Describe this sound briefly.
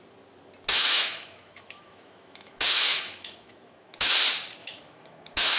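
An all-metal, Italian-made toy cap-gun revolver firing caps: six sharp bangs at uneven gaps.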